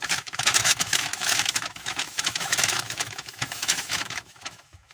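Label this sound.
paper bag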